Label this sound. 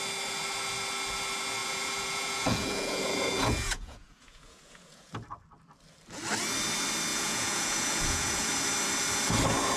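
drill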